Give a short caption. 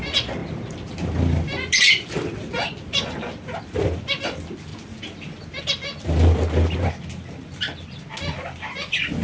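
Aviary birds calling: parakeets give many short, sharp chirps and squawks, scattered irregularly.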